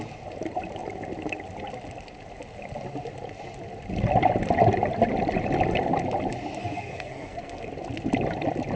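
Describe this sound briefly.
Scuba diver breathing underwater through a Scubapro regulator.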